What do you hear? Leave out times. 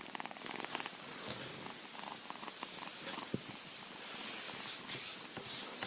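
A kitten purring softly and steadily while it suckles.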